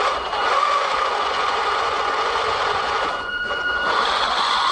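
Electric 775 DC motors and 3D-printed gearboxes on an RC tank whining at a steady pitch as the tracks churn in deep snow. The whine cuts out briefly a little past halfway, then starts again.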